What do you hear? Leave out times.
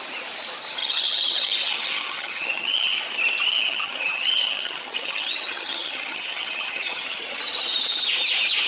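Nature ambience: a steady running stream.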